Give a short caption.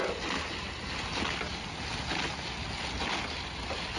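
Frozen fruit ice cream being scraped off a spinning ice cream roller drum.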